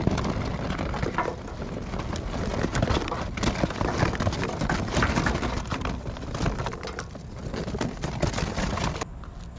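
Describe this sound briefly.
Kingsford charcoal briquettes poured from a paper bag into a steel grill, rattling and clattering as they tumble onto each other and the metal.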